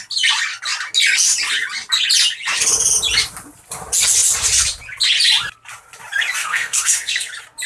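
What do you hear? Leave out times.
Budgerigars chattering and squawking: a dense run of short, high-pitched calls with brief pauses.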